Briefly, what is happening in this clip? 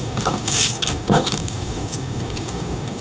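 Paper cut-outs being glued onto a sheet with a glue stick and pressed down by hand on a tabletop: faint paper rustling with a scattering of light taps and clicks, a few sharper ones between them.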